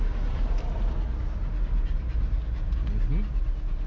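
Steady low rumble of a Ford Fiesta's engine and tyres heard from inside the cabin as it drives slowly along an unpaved sandy road. A short "mm-hmm" comes near the end.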